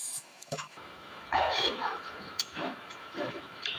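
Close-up eating sounds of a man eating fish curry by hand: chewing with wet lip smacks and clicks, the sharpest smack about one and a half seconds in.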